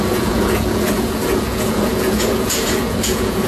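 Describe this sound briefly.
Electric dough-sheeting machine running: a steady motor hum from its rollers, with light ticks and clatter as dough is fed through.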